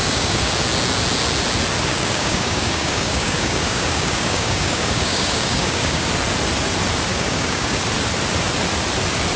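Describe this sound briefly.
Steady, even hiss like static, spread evenly from low to high, with no distinct sounds standing out.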